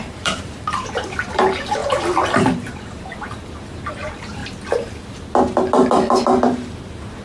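Spoon stirring water in a glass aquarium, with scattered knocks and clinks against the glass. About two-thirds of the way through comes a quick run of about seven loud, ringing taps, a spoon rapped against the glass tank.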